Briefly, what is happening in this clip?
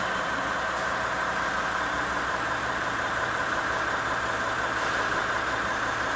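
Diesel railcar of the orange KiHa 40 series idling steadily while it stands at the platform.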